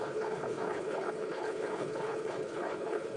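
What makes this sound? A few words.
hum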